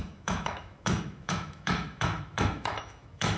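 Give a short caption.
Forged SIBIN axe taking quick, light chops down the sides of an upright stained-oak blank, shaving it into a furniture pin.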